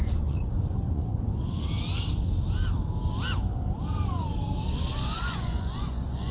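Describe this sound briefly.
Eachine TS130 micro quadcopter's 1507 brushless motors whining in flight, the pitch rising and falling with the throttle over a steady low hum.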